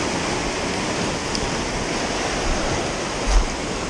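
Surf washing over a pebble and rock shore, a steady rush of water, with a couple of dull low thumps about three and a half seconds in.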